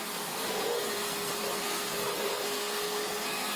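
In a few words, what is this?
vacuum cleaner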